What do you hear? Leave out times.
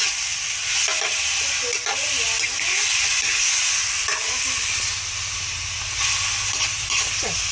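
Raw chicken pieces and garlic sizzling in hot oil in a steel wok.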